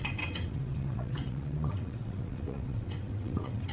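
Close-up eating sounds of chewing king crab meat: a quick cluster of soft, sharp clicks just after the start, then a few scattered single clicks, over a low steady hum.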